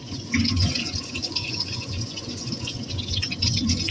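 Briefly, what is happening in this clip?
Kitchen tap running onto bell peppers as they are rinsed by hand in a stainless steel sink, with irregular splashing and light knocks.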